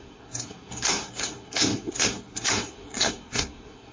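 Typing on a keyboard: about nine irregular key clicks over three seconds, then stopping.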